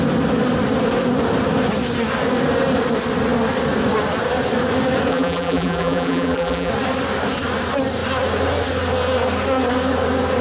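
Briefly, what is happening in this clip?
Honeybees buzzing in flight at the hive entrance: a steady, wavering hum of many bees, swelling briefly now and then.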